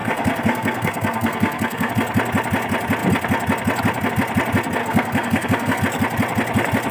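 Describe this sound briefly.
Small boat engine idling steadily, a fast, even chugging.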